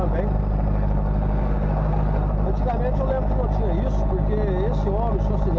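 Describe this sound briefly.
Steady drone of a truck's engine heard inside the cab while cruising, with a man's voice talking over it.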